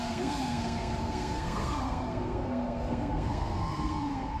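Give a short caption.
FPV racing quadcopter's brushless motors and propellers, heard from the drone.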